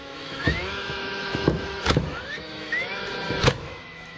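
DeWalt 20V brushless cordless nailer driving three nails into wood, about a second and a half apart. Each shot comes after a short rising whine as its motor spins up. After the last shot the whine holds and slowly falls away.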